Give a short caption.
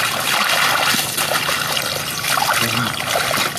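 Shallow muddy water sloshing and splashing as hands and a bamboo basket work through a puddle, groping for catfish.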